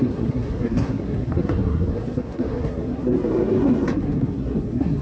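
ICF passenger coach running on the rails, heard from an open doorway: a steady rumble of wheels on track with a few sharp clicks, swelling louder about three seconds in.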